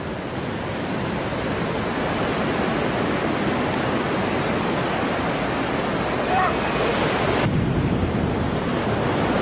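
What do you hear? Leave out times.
Ocean surf washing up on a sandy beach, mixed with wind buffeting the microphone.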